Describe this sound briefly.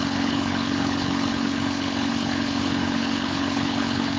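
Engine-driven hydraulic pump running steadily with a constant hum while the 1993 IMT crane's boom is worked by its control levers.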